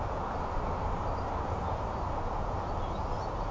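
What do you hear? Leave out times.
Steady wind rushing over the microphone outdoors, with a strong low rumble.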